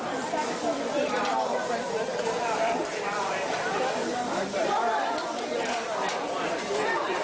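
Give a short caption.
Fried rice sizzling on a hot flat steel griddle as the chef stirs and chops it with metal spatulas, with frequent clicks and taps of the spatulas on the steel.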